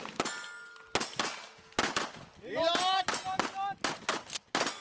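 Gunfire: a rapid, uneven string of about a dozen sharp shots. About three seconds in, a person's shout rises and falls between them.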